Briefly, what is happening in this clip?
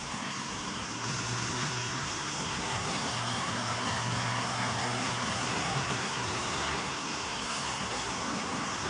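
Caterpillar 966F wheel loader's six-cylinder diesel engine running under load, its pitch rising and falling as it revs to work the bucket.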